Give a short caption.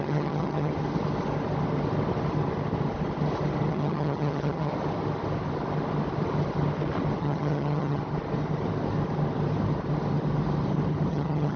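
A boat's engine running steadily under way, with wind buffeting the microphone.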